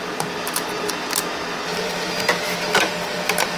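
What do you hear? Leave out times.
Printed plastic parts clicking and snapping free as a flexible steel 3D-printer build sheet is bent, in irregular sharp clicks over a steady machine hum.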